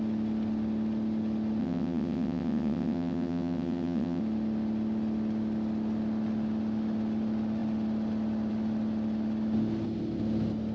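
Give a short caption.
Light aircraft's piston engine and propeller droning steadily in flight.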